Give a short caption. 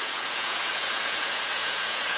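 Water rushing over a tiered waterfall, a steady loud hiss.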